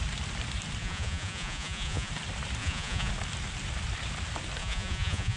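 Steady rain falling on leaves and a wet path, an even hiss with scattered single drops ticking, and a low rumble underneath.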